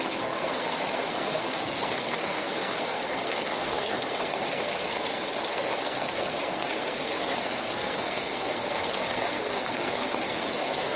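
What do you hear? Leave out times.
Small waterfall trickling down a rock face onto a bed of stones: steady, even splashing of falling water.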